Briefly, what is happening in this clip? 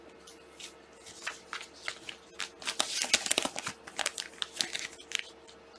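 Trading cards and their plastic sleeves being handled on a table.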